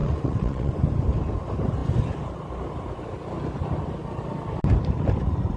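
Wind rumble on the microphone and road and engine noise from a moving two-wheeler, steady throughout, with a brief break in the sound about five seconds in.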